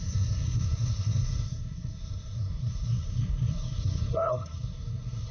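A small boat engine running steadily with a low, evenly pulsing rumble. About four and a half seconds in, one short call rises and falls in pitch over it.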